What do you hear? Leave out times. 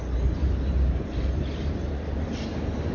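Outdoor ambience.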